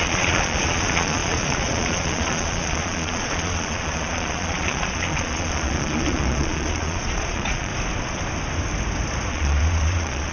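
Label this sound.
rain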